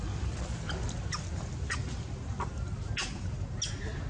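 Five short, sharp animal calls, spaced out, the loudest about three seconds in, over a steady low background rumble.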